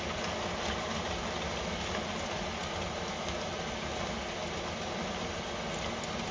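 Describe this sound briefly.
Model train of flat wagons rolling along the layout track behind a Bachmann Class 66 model locomotive: a steady rolling rumble of small wheels on the rails, with a few faint clicks.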